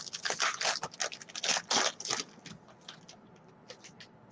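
Foil wrapper of a trading-card pack being torn open and crinkled in quick bursts for about two and a half seconds, then a few faint clicks as the cards are handled.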